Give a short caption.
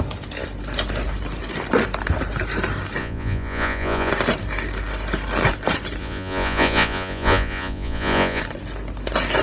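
Cardboard carton of cornstarch being torn and peeled off the packed brick inside: irregular tearing and crinkling.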